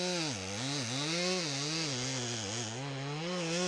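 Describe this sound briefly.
Stihl two-stroke chainsaw cutting into an ash trunk.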